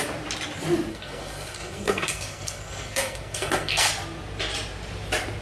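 Sharp clacks of xiangqi pieces being set down and moved on a wooden board, about half a dozen separate knocks over a low steady hum.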